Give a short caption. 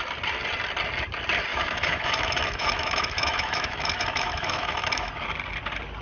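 Ongoing bicycle-ride noise: wind rumble on the microphone with tyre and road noise and occasional rattling clicks.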